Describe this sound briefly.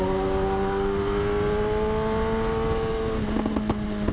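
Kawasaki ZX-10R inline-four engine running at light, steady throttle in slow traffic.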